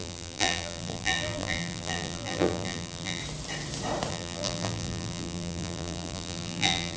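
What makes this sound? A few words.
grilling fish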